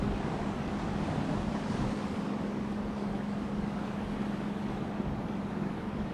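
Ocean surf washing and breaking over lava rocks, with wind buffeting the microphone and a steady low hum underneath.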